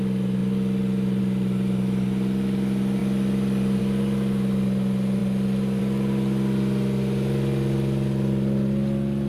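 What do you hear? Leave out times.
An off-road SUV's engine held at high, nearly constant revs while it drives through deep mud.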